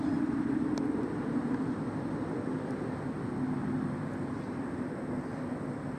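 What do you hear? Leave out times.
A distant engine drone passing by.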